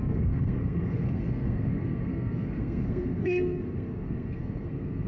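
Steady low road rumble of a moving vehicle, with one short vehicle horn toot about three and a half seconds in.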